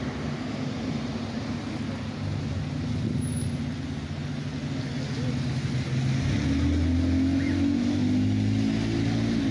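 Diesel engine of an Alexander Dennis Enviro200 single-deck bus running close by, growing louder and revving up about six seconds in as the bus pulls away and comes past.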